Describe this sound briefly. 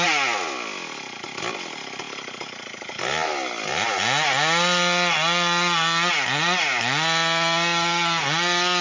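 Two-stroke chainsaw at full throttle ripping a suren log lengthwise along the grain, its engine note dipping and recovering in a quick, regular rhythm under load.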